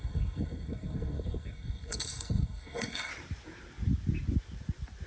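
Wind buffeting the microphone, a low uneven rumble, with two sharp clicks about a second apart near the middle.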